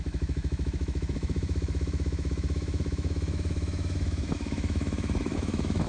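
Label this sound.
motorcycle engine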